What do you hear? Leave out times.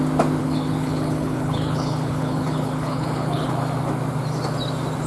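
The four 1897 Rüetschi bronze church bells of St. Oswald, tuned c', es', f' and as', ringing out: their low humming tones hang on without new strikes and fade slowly. Small birds chirp throughout.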